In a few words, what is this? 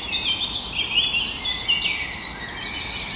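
birds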